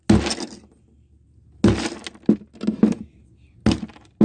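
Claw hammer striking shards of a broken glass jar on a concrete slab: about seven sharp blows at uneven intervals, each with a crunch of breaking glass.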